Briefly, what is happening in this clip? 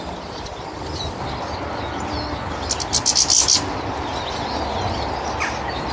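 Small garden birds twittering in repeated short, high-pitched bursts at a seed feeder, over steady background noise.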